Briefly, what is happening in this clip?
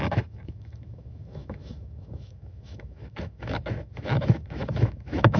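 Flathead screwdriver scraping and clicking against a pedal's retaining clip while prying it off.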